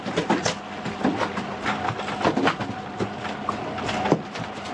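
Boat engine running steadily at idle, with scattered clicks and knocks on top, the sharpest about four seconds in.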